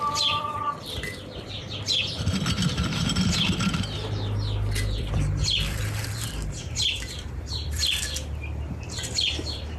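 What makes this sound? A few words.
bird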